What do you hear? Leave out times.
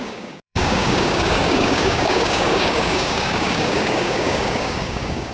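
Sea waves washing around rocks at the shore, a steady rush of surf.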